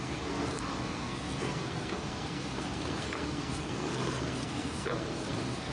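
Steady air-conditioner fan noise, with a few light clicks and ticks as a lathe chuck is turned by hand to drive a tap into a drilled hole. The clicks are scattered, the clearest about four and a half seconds in.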